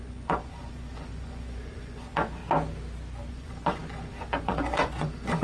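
Scattered light clicks and taps of a metal dial-and-speaker panel being fitted against a Bakelite radio cabinet, its studs being worked through the cabinet's holes: a few single clicks, then a quick run of smaller ones near the end.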